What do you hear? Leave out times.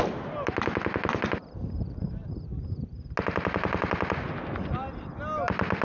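Live small-arms gunfire: scattered single rifle shots with repeated bursts of rapid automatic fire.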